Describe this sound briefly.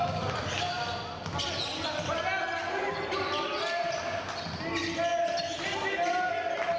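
A basketball bouncing on a hardwood court in a large, echoing sports hall, with voices throughout.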